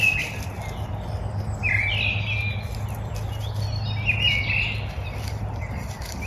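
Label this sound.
songbird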